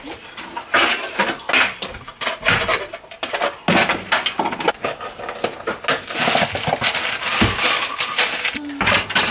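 Kitchen handling noises: a run of clicks and knocks on the counter, then plastic packaging rustling as frozen waffles are pulled from their bag.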